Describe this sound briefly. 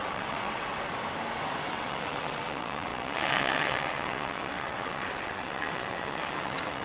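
Passenger coaches of a train rolling past at steady speed, a steady noise of wheels on rails.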